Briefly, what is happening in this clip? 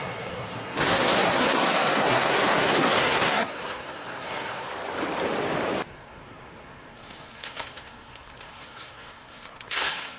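Sea surf washing onto a sandy beach, the noise jumping in level abruptly a couple of times.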